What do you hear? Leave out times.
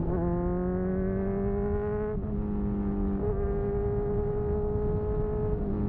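Honda CBR600RR inline-four engine running through a Hotbodies Stinger slip-on exhaust under way.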